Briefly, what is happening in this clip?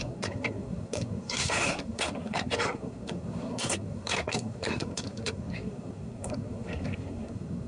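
Tiny windowed miniature-toy boxes being slid across and set down on a tabletop: scattered light taps, clicks and short scrapes, over a faint steady hum.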